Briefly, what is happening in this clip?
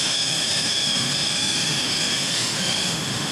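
Forest ambience.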